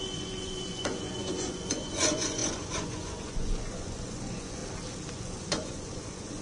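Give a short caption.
Jackfruit pancakes sizzling on a flat iron pan, with a metal spatula scraping and clicking against the pan several times as it is worked under them.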